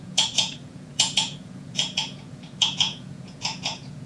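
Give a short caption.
Comandante C60 Baracuda hand coffee grinder's grind-adjustment wheel being turned notch by notch, clicking through its detents to set a 24-click grind.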